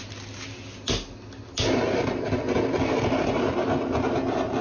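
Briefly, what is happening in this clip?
Handheld gas torch with a blue flame: two sharp clicks.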